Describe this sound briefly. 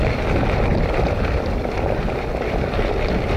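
Wind buffeting the microphone of a camera riding along on a moving bicycle.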